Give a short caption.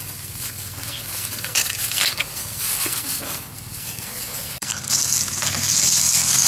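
Hands in thin plastic gloves handling food.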